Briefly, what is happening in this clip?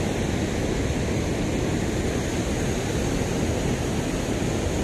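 River water rushing steadily over a concrete weir, a constant even roar of spilling water.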